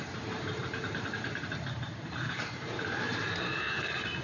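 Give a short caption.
Large knife chopping through a silver carp into a wooden chopping block.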